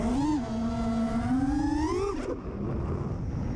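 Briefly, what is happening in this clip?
FPV freestyle quadcopter's Xilo 2207 2550 kV brushless motors and propellers whining, recorded by the onboard GoPro. The pitch swoops up and down over and over with throttle changes.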